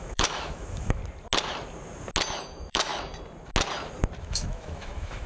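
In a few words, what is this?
pistol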